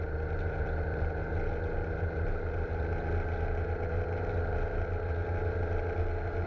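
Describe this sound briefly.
BMW K1600 GTL's inline-six engine running steadily at cruising speed, its pitch drifting gently down and back up, over a steady low rumble.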